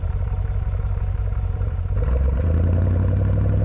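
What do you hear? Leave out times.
Jaguar F-Pace SVR's 5.0-litre supercharged V8 idling steadily, heard at the exhaust tips.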